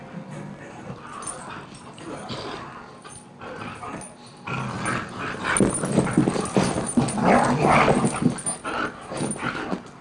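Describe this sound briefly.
A greyhound and a poodle play-fighting, with dog vocal noises and scuffling that come in three louder bouts.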